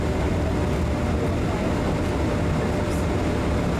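Steady, loud cabin noise inside a Boeing 747-400 airliner: an even roar with a deep rumble and a faint steady hum, with no changes.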